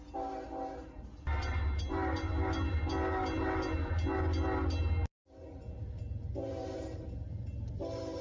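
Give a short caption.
Diesel freight locomotives passing close by, sounding their multi-chime air horns in long and short blasts over the rumble of their engines and rolling freight cars.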